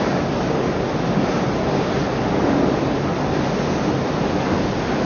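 Heavy rain pouring steadily in gusting wind at the tail end of a hailstorm, a constant rushing hiss with wind buffeting the microphone.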